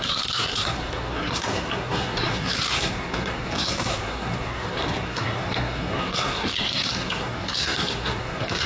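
Crisp crunching of dried fish (daing) being bitten and chewed, in irregular bursts about once a second.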